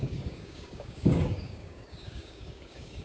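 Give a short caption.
Screwdriver and hands working wires into the terminals of a plastic MCB distribution board: a few short sharp knocks and clicks over a steady low rumble.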